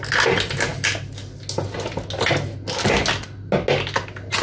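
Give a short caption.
Plastic packaging bags crinkling and rustling in irregular bursts as they are handled and unwrapped by hand.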